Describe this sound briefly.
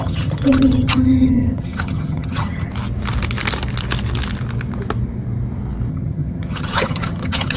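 Plastic packaging crinkling and rustling as it is handled, with scattered clicks, over a steady low hum of the store.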